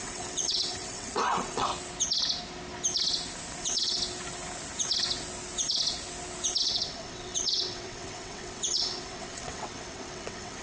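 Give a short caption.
Male ultramarine flycatcher calling.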